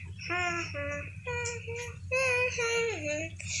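A young girl singing a Russian lullaby unaccompanied, in short phrases of held notes, to rock a doll to sleep.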